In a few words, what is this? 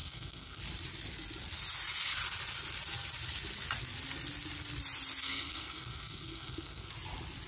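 batter sizzling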